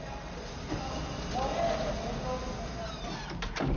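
An office door pulled shut with a single sharp bang near the end, over a low steady background.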